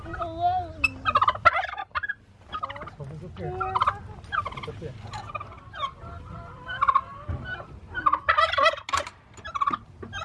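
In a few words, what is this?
turkey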